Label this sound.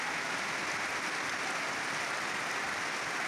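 rain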